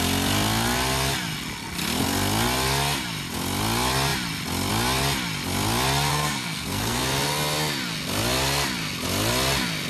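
Small four-stroke E4 brush cutter engine revved hard and let fall back, over and over, about once a second. Its pitch rises sharply on each throttle blip and drops at once.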